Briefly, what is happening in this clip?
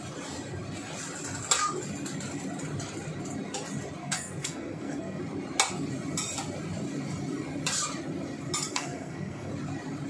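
Metal cooking utensil clinking and scraping against a steel wok as a heap of Chinese cabbage is stirred and turned, in irregular sharp knocks over a steady low rushing noise.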